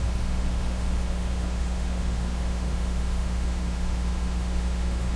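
Steady electrical hum with an even background hiss, unchanging throughout: the recording's own noise floor between narrated lines.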